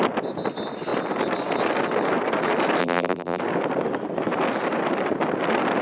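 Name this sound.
wind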